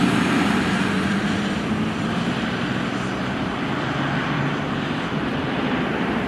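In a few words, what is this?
ambulance siren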